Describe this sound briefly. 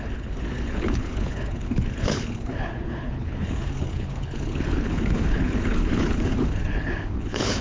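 Mountain bike riding down a dirt trail strewn with dry leaves: a steady rolling, rattling rumble of tyres and bike over the ground, with a few sharp knocks from bumps.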